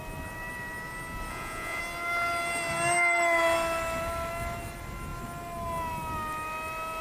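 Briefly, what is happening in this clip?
Zeta Z84 flying wing's brushless electric motor and propeller whining in flight on 4S power.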